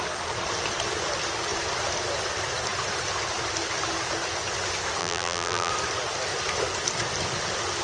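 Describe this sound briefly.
Steady rushing of river water running over a shallow riffle.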